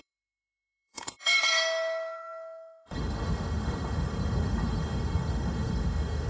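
A few short clicks and a loud bell-like ding that rings out and fades, then an abrupt cut about two and a half seconds in to a heavy machine's engine running steadily with a low rumble and a steady hum.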